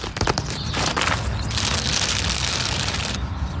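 Clear plastic zip pouch holding goalkeeper gloves being opened: a few clicks and crinkles, then about a second and a half of steady rasping that stops abruptly.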